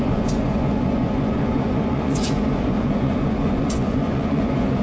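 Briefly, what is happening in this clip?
EMD GP38 diesel locomotive idling steadily on a turning turntable.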